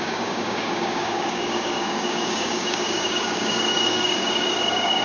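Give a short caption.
Nankai 7020/7000-series electric train rolling slowly into a station platform, its running noise slowly growing louder.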